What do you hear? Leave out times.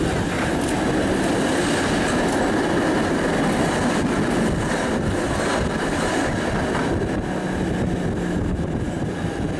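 PCC streetcar heard from inside the car while it runs along street track: a steady rumble of steel wheels on the rails and the running gear.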